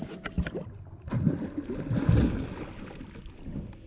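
Water sloshing and splashing against the side of a fishing boat, with a few short knocks in the first second.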